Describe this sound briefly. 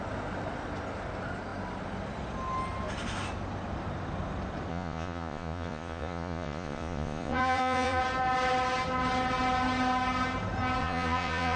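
Heavy lorry diesel engines running as trucks move off in a queue.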